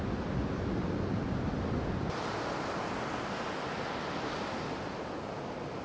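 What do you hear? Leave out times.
Ocean surf washing steadily on a beach, with wind noise on the microphone.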